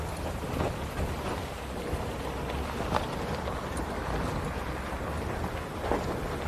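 Pickup truck driving on a dirt and gravel trail, heard from a camera on the cab roof: a steady rumble and hiss of wind and road noise, with a few short sharp knocks from the tyres or body going over stones and bumps.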